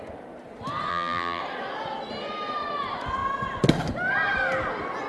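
Spectators and players in a gym shouting and cheering in high voices, several overlapping, starting about half a second in. About three and a half seconds in, a volleyball is hit with a single sharp smack.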